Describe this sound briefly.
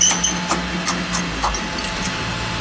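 Hydraulic RC excavator running, its pump motor humming steadily with the pitch shifting as the boom and bucket work, with scattered sharp clicks and ticks.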